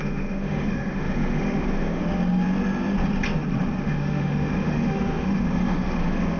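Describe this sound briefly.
A race car's engine, heard from inside the cockpit, runs hard at high revs with its pitch rising and falling a little through the bends.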